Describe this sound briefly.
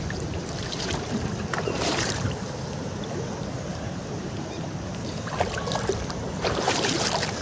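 River water rushing steadily past the microphone.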